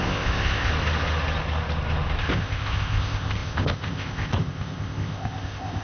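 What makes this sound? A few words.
truck engine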